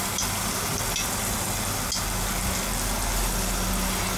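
Battered corn dog deep-frying in a pot of oil at about 170 °C: a steady sizzle with four sharp pops, the loudest about two seconds in.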